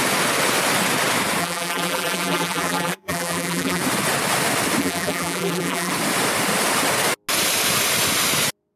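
Rushing water of several small waterfalls pouring over rock into a pool: a loud, steady hiss, broken by two brief gaps and stopping suddenly about a second before the end.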